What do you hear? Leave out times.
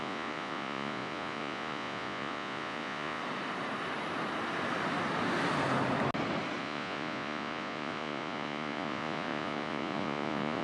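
Ocean surf breaking on a beach: a steady rushing wash of noise that swells louder as waves break and eases between them.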